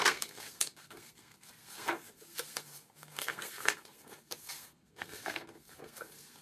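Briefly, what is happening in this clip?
Pages of a handmade junk journal turning and being smoothed down by hand.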